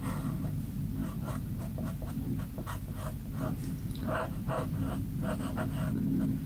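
A run of faint, light scratching strokes: a pencil-style sand eraser rubbed along the cut edge of a black card panel, cleaning off the excess gold foil.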